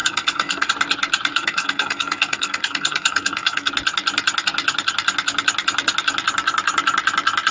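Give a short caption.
Small model Stirling engine running, its piston and crank linkage clicking in a fast, even clatter with each turn of the flywheel.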